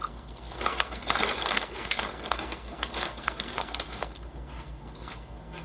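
A crinkly chickpea-puff snack bag being handled and rustled in irregular bursts, loudest about one and a half seconds in.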